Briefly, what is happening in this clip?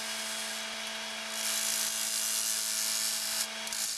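Wood lathe motor humming steadily while a gouge cuts into a spinning elm disc.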